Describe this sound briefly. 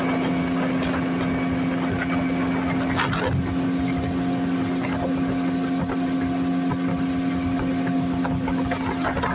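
A longboat's outboard motor running steadily at cruising speed, a constant loud drone.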